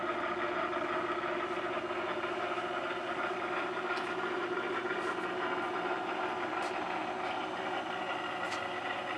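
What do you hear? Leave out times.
Arboga 6008M drill press running steadily, its motor and spindle drive giving an even whine made of several held pitches.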